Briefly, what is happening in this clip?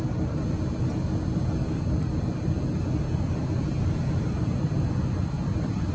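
Steady low mechanical hum.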